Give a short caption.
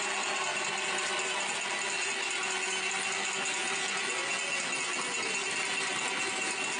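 Hockey arena crowd cheering and shouting, with a dense rattling clatter of noisemakers running through it.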